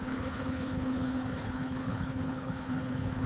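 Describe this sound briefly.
Diesel engine of a rail maintenance-of-way track machine running steadily.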